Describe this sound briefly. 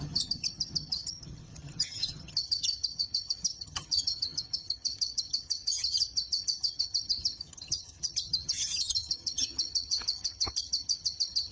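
Cockatiel chicks begging as a parent feeds them beak to beak.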